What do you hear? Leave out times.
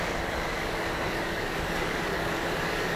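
Dynam Hawk Sky RC plane's electric motor and propeller, heard from the onboard camera in flight: a steady, loud drone mixed with wind rush.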